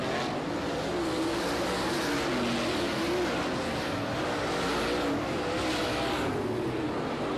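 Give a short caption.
Dirt late model race cars running their V8 engines hard around a dirt oval.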